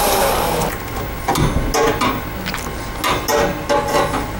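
Scattered metal clicks and knocks of a screwdriver and hands working a graphics board into a workstation's metal card cage, after a hiss fades out in the first second.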